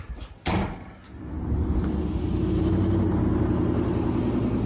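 A single sharp bang, like a door slamming, then a vehicle engine comes up and runs steadily.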